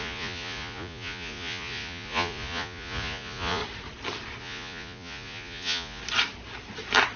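Children's backpacks being handled and strapped on: scattered short rustles and clicks of straps and fabric, coming irregularly and more often in the second half.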